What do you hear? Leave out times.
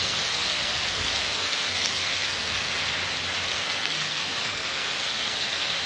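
Heavy rain falling on paving and garden plants.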